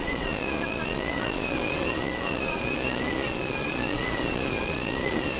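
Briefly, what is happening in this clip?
Steady whine and rumble of idling aircraft and ground machinery.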